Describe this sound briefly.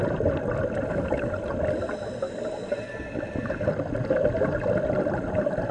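A scuba diver's regulator breathing heard underwater.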